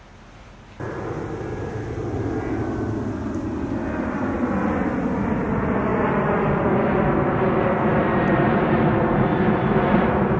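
Airplane engine drone that starts abruptly about a second in and grows steadily louder, its pitch sagging slowly as it passes.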